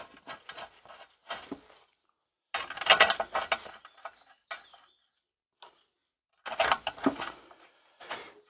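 Light metallic clicking and rattling in several short bursts with pauses between them, as steel bolts are fitted back into the rusty housing of a small Tecumseh engine.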